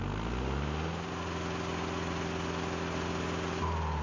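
IHC 745 XL tractor's diesel engine revved up over about a second, held at high revs, then let back down near the end. A turbo whistle falls away as the revs drop.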